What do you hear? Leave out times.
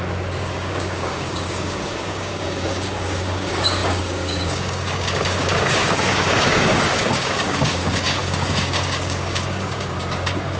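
Tracked excavator's diesel engine running steadily during building demolition.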